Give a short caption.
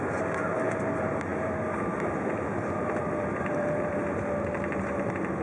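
Cabin noise of an Embraer E190 on the ground after landing: the steady rush of its CF34 turbofan engines and airflow, with a faint whine that slowly drops in pitch and light rattles.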